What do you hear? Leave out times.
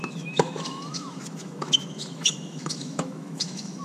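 Tennis rally on a hard court.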